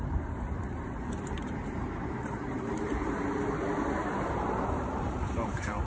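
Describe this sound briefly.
Steady rumble of road traffic in the background, with no sudden events.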